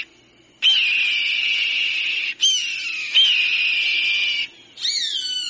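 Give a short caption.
Recorded hawk calls played to scare off other birds.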